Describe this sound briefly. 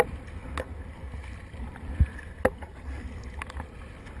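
Kayak paddle strokes splashing and dripping water beside a Fluid Bamba sit-on-top kayak, with a low rumble underneath and occasional sharp knocks.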